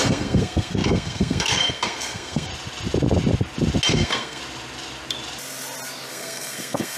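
A steel axe head knocking, clinking and scraping against a steel bench vise as it is handled, a run of irregular knocks with short metallic rings that dies down about halfway through.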